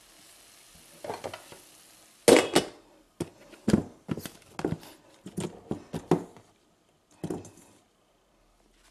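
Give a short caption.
Hot oil sizzling steadily in a frying pan, with clatters and knocks of pans and dishes.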